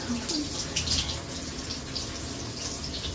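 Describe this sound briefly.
Water splashing and dripping in a bathtub as a wet small dog is rubbed and washed by hand.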